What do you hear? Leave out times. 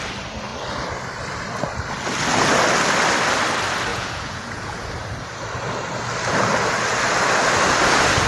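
Small waves washing up on a sandy beach.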